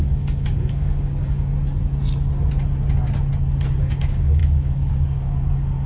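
Bus running along the road, heard from inside the cabin: a steady low engine and road rumble with a constant hum, and scattered light clicks and rattles.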